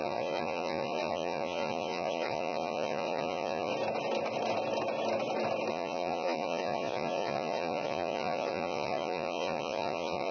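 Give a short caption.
Electric sewing machine running steadily without a pause, stitching lines of topstitching around a quilted fabric hat brim.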